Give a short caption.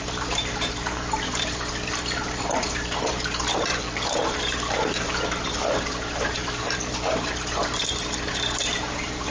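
Irregular light taps and clicks of a kitten batting at a ball-on-a-spring cat toy, over a steady low hum.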